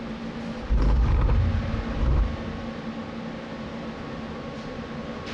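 Lincoln Square Wave TIG 200 welder's cooling fan running with a steady hum, broken by a heavy low thud about half a second in, a smaller one a second or so later, and a louder knock right at the end.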